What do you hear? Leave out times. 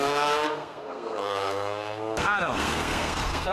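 Several cars accelerating past on a city street, their engines revving up in repeated rising sweeps as they pull through the gears.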